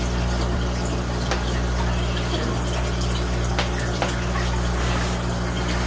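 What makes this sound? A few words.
room tone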